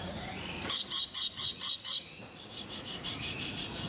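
Rainbow lorikeet calling: a run of about seven shrill, evenly spaced notes starting about a second in, then a softer, quicker run of notes.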